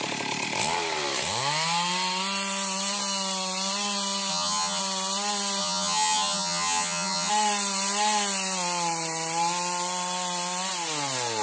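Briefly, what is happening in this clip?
Stihl two-stroke chainsaw ripping a log lengthwise at full throttle.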